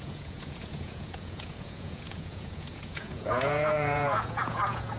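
A sheep bleating: one long, wavering bleat about three and a half seconds in, followed by a short weaker call a moment later.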